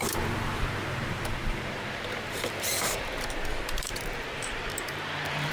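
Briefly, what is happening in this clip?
Scattered plastic clicks, knocks and rattles from a Mini door trim panel being pulled off and the inner door-handle parts being handled, over a low steady hum.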